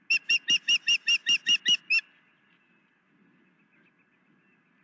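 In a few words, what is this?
osprey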